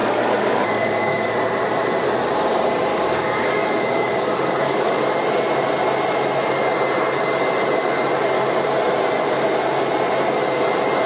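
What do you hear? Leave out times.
Cabin drone of a Diamond DA40 single-engine light aircraft in cruise: steady piston-engine and propeller hum mixed with airflow noise, heard inside the cockpit.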